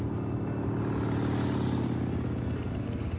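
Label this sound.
motorcycle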